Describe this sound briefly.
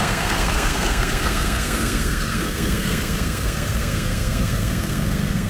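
Steady noise of city traffic, an even wash with no single passing car standing out.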